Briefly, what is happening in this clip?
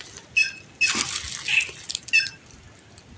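White-naped jay (cancão) calling.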